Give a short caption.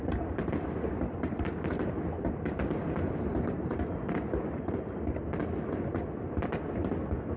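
Aerial fireworks shells bursting.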